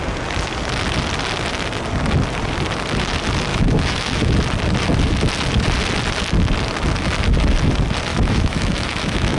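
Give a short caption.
Storm wind buffeting the microphone in irregular gusts over a steady rush of wind and rain.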